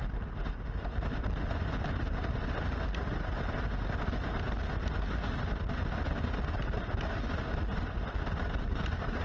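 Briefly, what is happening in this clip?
Wind rushing over the microphone of a moving motorcycle, with the motorcycle's engine running steadily underneath. It is loud and continuous.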